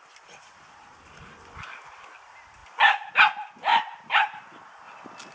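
Puppy barking: four quick, sharp yaps about half a second apart, a little past halfway through.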